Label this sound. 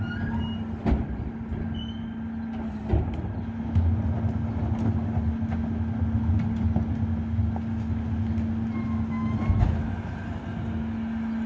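garbage truck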